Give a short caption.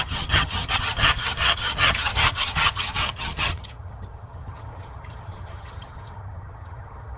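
Japanese pull-saw cutting through wooden poles in quick back-and-forth strokes.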